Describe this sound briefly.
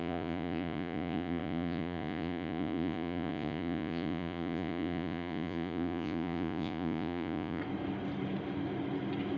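A steady low machine hum, like an appliance running.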